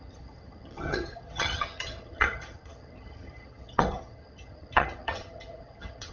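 Chopsticks and a spoon clinking against ceramic bowls and plates during a meal: about five separate clinks, the sharpest about two seconds in.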